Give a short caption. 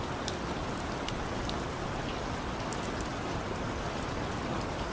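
Steady rain with many small, scattered drop ticks, an even hiss that does not change.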